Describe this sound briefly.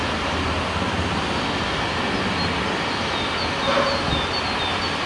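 Distant Tk3 steam locomotive working as it pulls away, heard as a steady low rumble of steam and exhaust.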